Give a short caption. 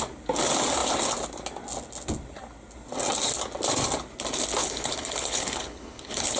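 Plastic model-kit sprues being handled and their plastic packaging crinkling. It comes in irregular bursts of rustling with light plastic clicks.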